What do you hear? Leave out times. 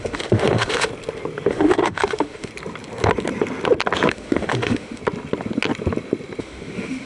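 Water sloshing and gurgling against a camera held underwater among swimming snorkelers, with many sharp clicks and knocks from moving water and the housing.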